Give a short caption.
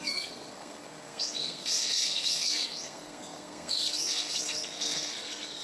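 Small songbirds chirping and twittering: many quick, high calls in busy bouts with brief pauses.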